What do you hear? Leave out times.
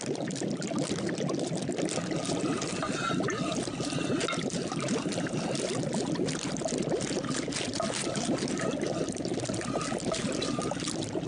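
Liquid bubbling in a cauldron.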